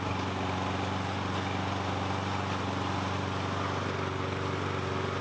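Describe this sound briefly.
Gasoline walk-behind push lawn mower running steadily at an even pitch while mowing.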